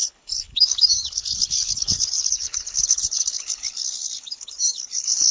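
A steady, high insect chorus with a few short bird chirps over it, twice. Underneath are low, irregular crunching steps on dry, stony ground.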